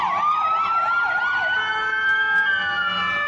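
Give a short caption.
Sirens of several fire engines passing in convoy, overlapping: slow rising-and-falling wails, fast warbling yelps and stepped two-tone hi-lo patterns sounding at once.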